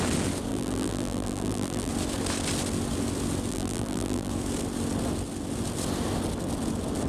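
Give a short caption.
Suzuki DR-Z400 single-cylinder motorcycle being ridden at a steady speed, its engine running evenly under loud wind rush on the helmet-mounted microphone.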